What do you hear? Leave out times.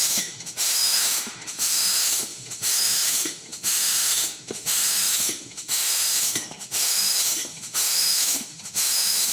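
Fiber laser tube cutting machine cutting a 20×1 mm stainless steel round tube piece after piece.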